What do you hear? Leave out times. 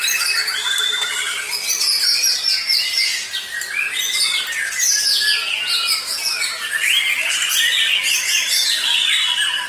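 Several caged white-rumped shamas (murai batu) singing at once, a dense overlap of loud whistles, gliding notes and fast repeated trills with no pause.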